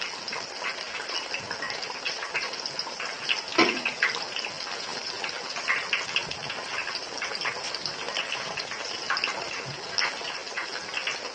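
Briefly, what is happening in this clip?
Battered ripe nendran banana halves deep-frying in hot oil.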